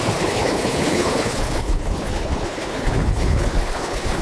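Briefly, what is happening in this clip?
Surf breaking and washing over lava rocks at the water's edge, with wind buffeting the microphone in a steady low rumble.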